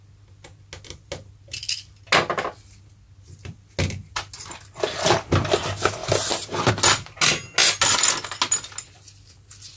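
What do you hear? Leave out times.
Handling noise from an iPhone 6 being closed up by hand: scattered small clicks and taps.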